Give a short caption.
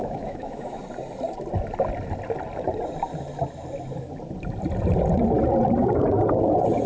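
Scuba diver breathing through a regulator underwater: a short hiss on each inhale and a longer rush of bubbles on each exhale, repeating over several breaths.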